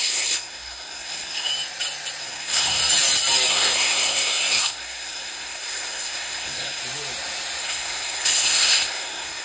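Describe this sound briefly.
Angle grinder with a cut-off disc cutting into the steel shell of a small compressor: a loud grinding hiss over the motor's whine, which bends in pitch as the load changes.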